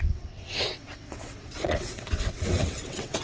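Handling noise from sorting goods out of cardboard boxes: scattered rustles, light knocks and clicks, with one sharp click a little over one and a half seconds in.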